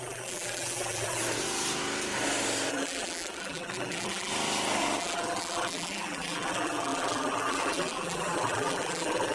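Small petrol engine of a wheeled pressure washer running steadily, with the hiss of its water jet as the street and house wall are sprayed.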